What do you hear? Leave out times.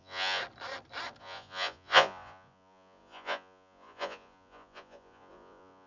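Cordless drill-driver driving screws to fasten a PVC pipe fitting's bracket to a wooden post.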